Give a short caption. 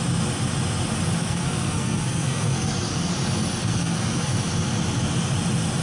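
Hot air rework station blowing a steady stream of air through its nozzle onto a Wi-Fi module to melt its solder for removal: an even rushing hiss with a low hum underneath.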